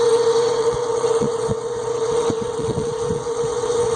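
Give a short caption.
Electric in-tank fuel pump, out of the tank and powered by a jump box, running dry with no fuel through it: a steady whine.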